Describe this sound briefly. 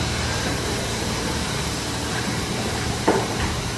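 Hotel ice machine giving a steady low hum.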